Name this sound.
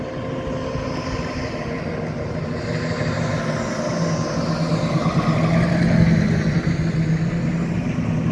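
car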